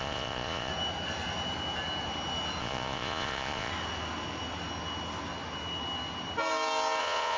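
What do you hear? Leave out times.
Diesel freight locomotives passing, their engines rumbling steadily and growing louder as they approach.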